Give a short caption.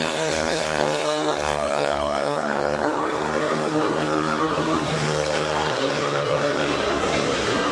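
Several 500 cc single-cylinder speedway bike engines running hard together in a race, their pitch rising and falling as the riders throttle through the bends and along the straights.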